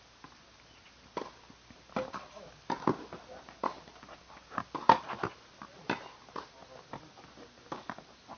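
Tennis rally on a hard court: sharp, irregular pops of the ball off the rackets and the court surface, mixed with players' footsteps. The knocks are densest and loudest in the middle, thinning out near the end.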